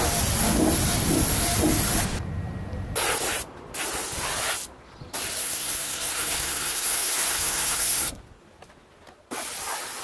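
Gravity-feed compressed-air paint spray gun hissing as it sprays, in several bursts that start and stop as the trigger is pulled and released, with a longer break near the end.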